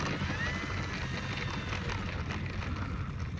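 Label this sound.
RC airplane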